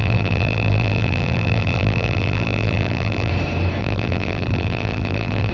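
Steady drone heard from a tanker's bridge underway: a constant low hum from the ship's engine and machinery with an even hiss and a steady high whine. A faint high-pitched tone pulses about twice a second through the middle.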